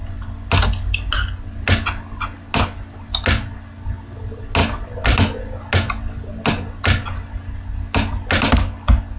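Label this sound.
computer mouse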